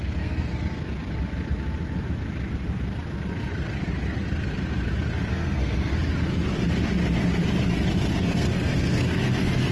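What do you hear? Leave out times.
Diesel locomotive of the Taksaka express approaching head-on through the station, its engine rumble growing louder as it nears.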